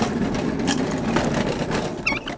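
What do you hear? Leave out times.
Tyres of a Morris Minor Traveller being pushed by hand, rolling and crunching over gravel, heard through a camera fixed to the car's body.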